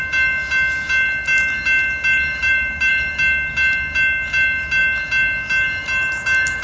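Railroad crossing bell ringing in a steady, even rhythm of about three strikes a second: the crossing warning is active as the gates come down for a train. A low rumble runs underneath.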